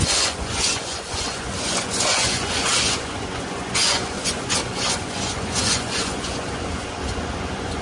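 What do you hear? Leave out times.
A steel digging bar jabbed several times into a paper sack of post-hole concrete mix to break it open, giving sharp stabs and paper crunching.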